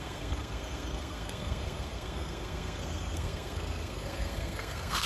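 Steady low background rumble, with a brief hiss about five seconds in.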